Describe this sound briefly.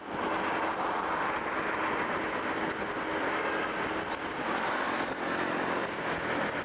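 Road traffic on a busy highway, heard while travelling along it: a continuous rush of engines and tyres with a steady hum.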